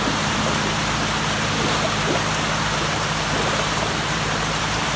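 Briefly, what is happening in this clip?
Small waves lapping and washing up on a sandy lake shore in a steady wash of water noise, with a constant low hum underneath.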